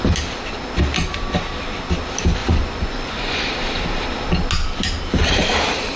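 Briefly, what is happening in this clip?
Locking pliers gripping and working a steel rod in a drilled-out bolt hole. A few sharp metallic clicks and small knocks are heard as the pliers snap on and off and shift on the metal.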